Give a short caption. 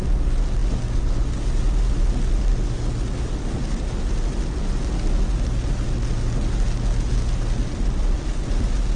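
Car driving at expressway speed in heavy monsoon rain: a steady low drone of engine and road noise under an even hiss of rain and tyre spray.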